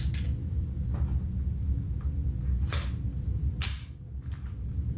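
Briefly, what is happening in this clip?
Handling and loading clicks from a Roni G2-10 carbine (a Glock 20 in a carbine kit): a few light clicks early.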